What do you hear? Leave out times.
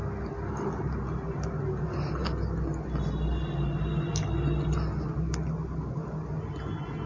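Close-miked chewing of soft black forest cake with whipped cream: wet, squishy mouth sounds with scattered small clicks.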